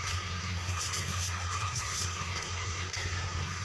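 Crisp crackles and small clicks of pan-roasted bread slices being broken by hand and dropped into a pan of boiling milk, a few at a time, over a steady low hum and hiss.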